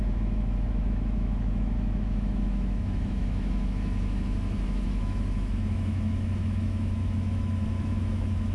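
Chevy II Nova's 406 V8 with a solid mechanical cam, heard from inside the cabin while driving at street speed: a steady, deep rumble. Its note shifts upward about five and a half seconds in.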